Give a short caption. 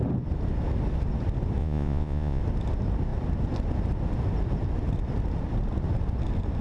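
Wind rushing over the microphone of a camera on a bicycle ridden at speed, a steady low rumble mixed with road noise.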